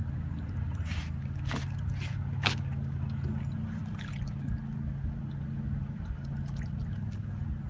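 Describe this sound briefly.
A steady low motor hum, like an engine idling.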